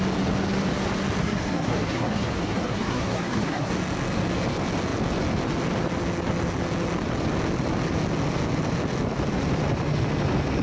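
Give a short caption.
BMW S1000R's inline-four engine running at a steady road speed, its pitch drifting gently up and down with the throttle, mixed with heavy wind noise on the microphone.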